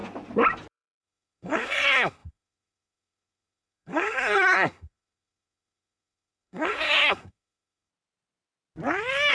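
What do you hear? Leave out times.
Lion cub mewing.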